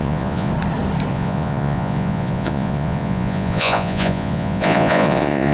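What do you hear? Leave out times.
Kitchen knife slicing red onion and garlic on a plastic cutting board.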